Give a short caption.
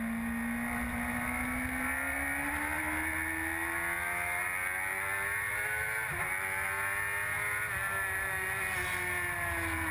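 A superbike's inline-four engine running hard at high revs on a track lap, its pitch swelling and easing through the corners.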